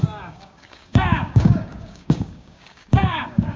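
A sledgehammer striking a tyre in repeated blows, roughly one a second, each hit a short sharp knock.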